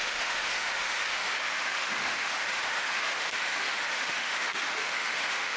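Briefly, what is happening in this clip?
Theatre audience applauding in a steady, sustained round.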